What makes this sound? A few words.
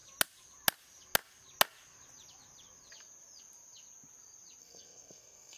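chopping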